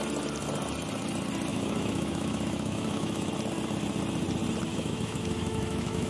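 Motorcycle engine running steadily at low speed while the bike rolls along slowly.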